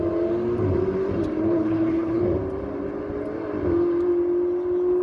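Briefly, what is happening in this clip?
Ferrari engine accelerating hard with a loud, high engine note. The pitch dips briefly and climbs again several times as the car shifts up through the gears.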